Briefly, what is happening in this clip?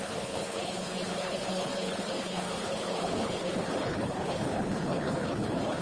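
Remote-controlled helicopter's motors and rotors, heard close up from the craft itself.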